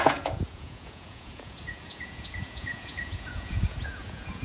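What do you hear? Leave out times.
Small bird singing: a few short, high chirps.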